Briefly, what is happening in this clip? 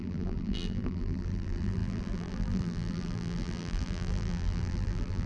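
Steady rush of road traffic and wind on a handlebar-level camera during a ride along a busy street, with motorcycles and cars running alongside.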